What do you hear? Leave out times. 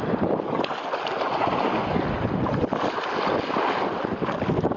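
Wind buffeting the microphone in a steady, rough rush, over sea water lapping around the angler.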